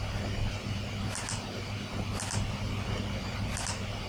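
Computer mouse button clicking, three times about a second apart, each a quick double tick of press and release, over faint room hiss.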